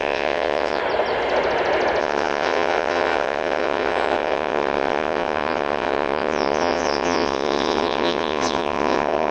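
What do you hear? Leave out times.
ČKD class 754 diesel-electric locomotive hauling a short passenger train, heard from a distance.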